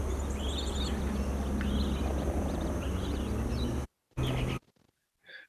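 Field-recorded sound track of a wildlife clip: steady low background noise with faint, scattered bird calls. It cuts off suddenly about three and a half seconds in, returns in one short burst, then drops to near silence.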